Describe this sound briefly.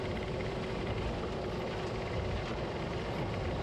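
Krone BiG Pack large square baler and its tractor running close up as the pickup feeds a windrow of corn fodder into the baler: a loud, steady mechanical din.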